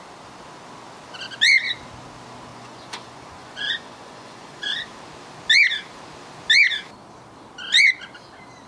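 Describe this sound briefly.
Cockatiels calling.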